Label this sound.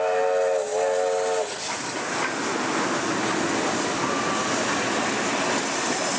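steam train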